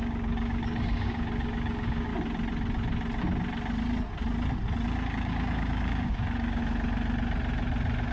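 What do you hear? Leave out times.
John Deere compact utility tractor's diesel engine running steadily at low revs while it drives and works its front loader, carrying a dumpster.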